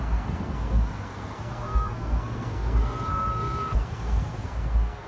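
Road traffic going by, with low gusts of wind buffeting the phone microphone. A faint high steady beep sounds twice, first briefly and then for about a second.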